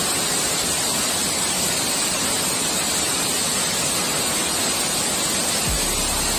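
Waterfall rushing steadily, white water pouring over rocks into a shallow pool. Near the end a deep low rumble with a thump comes in under it.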